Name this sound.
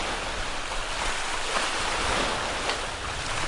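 ocean waves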